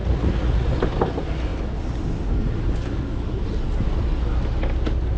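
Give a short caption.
Steady low rumble of a sportfishing boat's engine under way at sea, with wind on the microphone and a few faint clicks.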